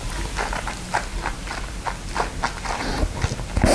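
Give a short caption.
Mouth sounds of a person tasting whisky: faint wet clicks and smacks as the spirit is worked around the mouth.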